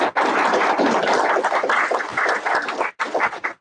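Audience applauding, a dense patter of many hands clapping that stops suddenly near the end.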